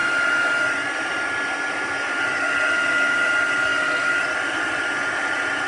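Handheld craft heat tool running steadily, its fan blowing hot air with a constant high whine over the rushing air as it heats and melts a Tyvek flower.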